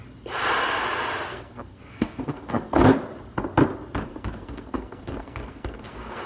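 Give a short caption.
A clear latex balloon being blown up by mouth.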